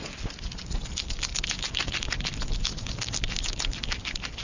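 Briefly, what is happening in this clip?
Ground squirrel chewing a dandelion stem and flower right into a small microphone: fast, crisp nibbling and crunching clicks, with a low rumble underneath.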